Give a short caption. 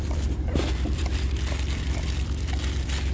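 Car engine idling with a steady low hum, with a couple of faint short sounds over it.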